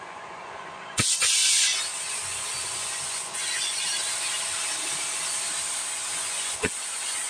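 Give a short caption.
Compressed-air gravity-feed paint spray gun hissing steadily as top coat is sprayed.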